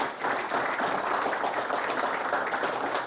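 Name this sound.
applause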